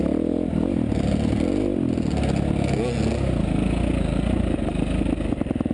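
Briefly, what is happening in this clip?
Dirt bike engine running under throttle on a rough trail, loud and continuous.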